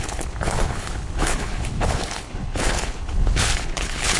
Rijeka, Croatia, Drenova Forest - Just Walking